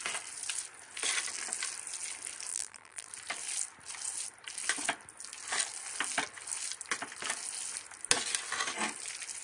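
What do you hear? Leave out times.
A perforated metal spoon stirring and scraping thick carrot halwa in a metal pot, folding in chopped nuts and raisins, in irregular strokes with small knocks against the pot.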